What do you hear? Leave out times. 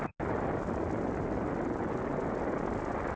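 Loud, heavily distorted edit audio.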